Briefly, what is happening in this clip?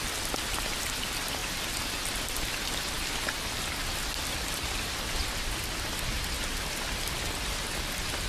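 Steady rain falling on foliage and a wet path, with now and then a single louder drop striking close by.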